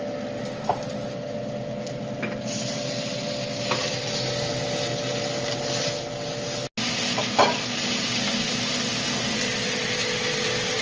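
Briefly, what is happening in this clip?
Lamb chops, and later sliced onions, sizzling in hot oil in a non-stick frying pan.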